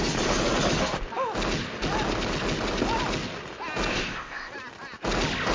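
Rapid bangs of firecrackers going off in a metal cooking pot, mixed with submachine-gun fire, sounding like a long gunfight. It breaks off briefly twice, a voice cries out over it a few times, and it cuts off suddenly at the end.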